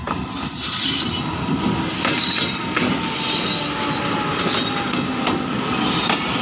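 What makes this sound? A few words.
train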